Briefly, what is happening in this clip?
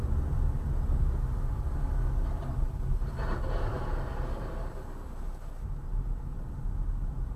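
Steady low rumble of a car driving on the road, engine and tyre noise picked up by a dashcam inside the cabin.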